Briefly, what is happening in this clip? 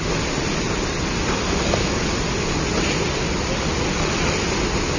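Water released through open dam spillway gates, pouring out and churning white in the river below: a steady, unbroken rush of water.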